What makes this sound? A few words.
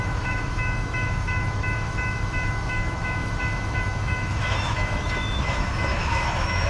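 crossing bell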